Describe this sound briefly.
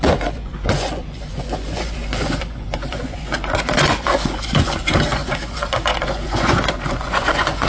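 A Funko Pop vinyl figure being unpacked by hand: its cardboard box handled and opened, and its clear plastic packaging crinkling, with sharp clicks and taps. The handling comes in bursts with quiet gaps between.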